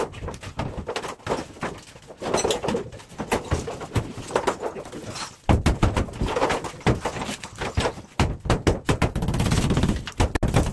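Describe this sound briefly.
Interior demolition work: irregular bangs, knocks and scraping as fittings and debris are broken up and moved.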